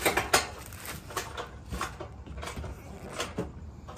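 Sharp clicks and knocks of hands working a hard-shell rooftop tent's plastic shell and fittings: three close together early on, then a few more spread out.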